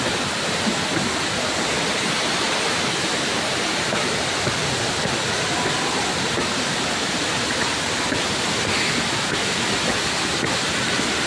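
Steady rushing water, with scattered footfalls on stone steps on top of it, a few sharper ones near the end.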